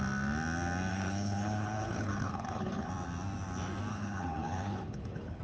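Motorcycle engine revving hard under load up a steep hill climb. Its pitch rises over the first two seconds, then holds and drops away a little near the end.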